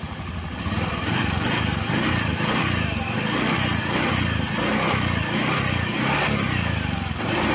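Freshly overhauled automatic scooter's single-cylinder engine idling, then revved in a series of repeated throttle blips from about half a second in.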